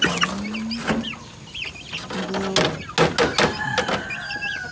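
Young native chickens in a wire cage cheeping and clucking, with a few low held calls. A quick run of four sharp knocks from the wire cage about halfway through.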